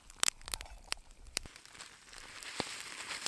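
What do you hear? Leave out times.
Campfire crackling and popping, with water at a rolling boil in a titanium pot set on the fire.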